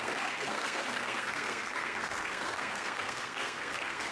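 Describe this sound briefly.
Audience in a large hall applauding.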